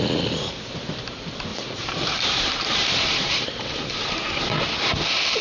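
A terrier mix's noisy breathing close up: three long breaths about two and a half seconds apart. A couple of sharp clicks come near the end.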